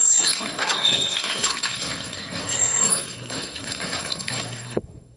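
Water running and splashing, with short high squeaks and a low steady hum, as birds bathe and flap on a wet floor. The water and hum cut off suddenly about four and a half seconds in.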